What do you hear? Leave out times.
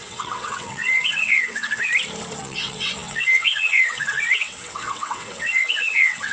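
White-rumped shama singing, a loud run of fast, warbling whistled phrases.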